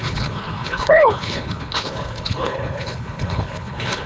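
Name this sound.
voice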